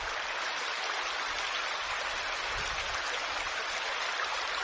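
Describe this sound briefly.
Small stream spilling over a low cascade into a pool, running water splashing steadily.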